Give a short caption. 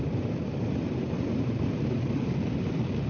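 Automatic car wash heard from inside the car: rotating brushes and water spray scrub and pour over the windscreen and body in a steady rush.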